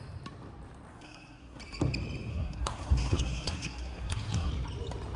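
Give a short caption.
Badminton rally on a wooden gym floor: sharp racket strikes on the shuttlecock and thudding footsteps, with short high shoe squeaks.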